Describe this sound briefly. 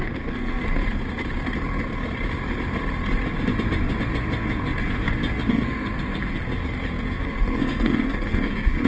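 Dirt bike engine running as it is ridden along a trail, the revs rising and falling.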